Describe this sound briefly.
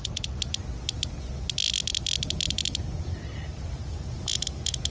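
Cicada held in the hand giving its rattling distress buzz in bursts.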